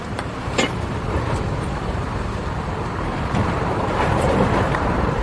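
An 8-gallon McGraw air compressor running with a steady low rumble, with light clicks from a stain can and a plastic spray-gun cup being handled, and a couple of heavier thumps near the end.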